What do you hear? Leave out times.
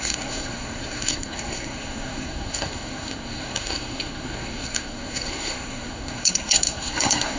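Scattered small clicks and metallic clinks of bonsai wire and tools being handled as a branch is wired by hand.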